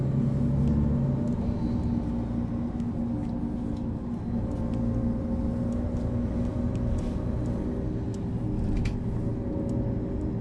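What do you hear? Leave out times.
Mercedes-Benz O 530 G Citaro articulated bus's diesel engine running steadily, heard from inside the bus.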